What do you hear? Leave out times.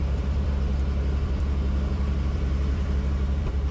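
Helicopter running, a loud steady low drone from the rotor and engine with a hiss above it.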